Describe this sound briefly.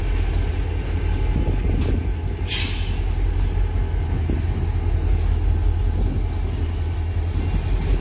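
Freight train rolling past at a grade crossing, with loud rail and wheel noise from its tank cars.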